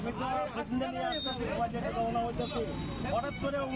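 A man talking in a steady stream, over a constant low background rumble.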